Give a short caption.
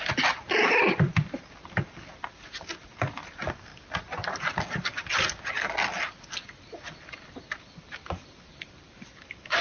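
Nineteen-day-old Shiba Inu puppies play-fighting, giving short squeaky yips and whimpers now and then.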